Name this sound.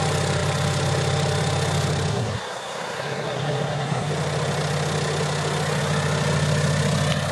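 airboat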